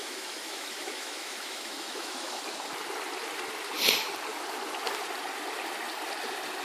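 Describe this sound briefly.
River in spate rushing over stones and rocks at a stone bridge: a steady rush of fast, shallow water, the river still running high as it settles after a big flood.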